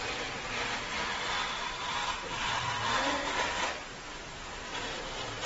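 Green FrogTape painter's tape being peeled slowly off a painted surfboard, a faint tearing noise that stops about three and a half seconds in, followed by a short tick near the end.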